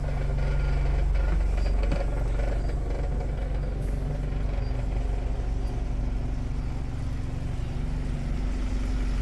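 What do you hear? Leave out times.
Diesel bus engine idling with a steady low drone.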